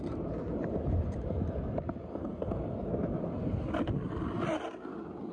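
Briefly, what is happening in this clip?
Skateboard wheels rolling on skatepark concrete, broken by about eight sharp clacks of the board hitting the ground.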